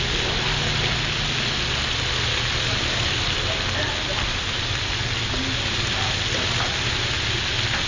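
Shui jian bao (pan-fried buns) frying in a large flat iron pan, a steady sizzle of oil and water under the buns, with a single sharp knock near the end.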